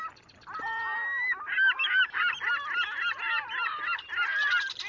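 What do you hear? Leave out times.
A flock of birds calling, many short calls overlapping.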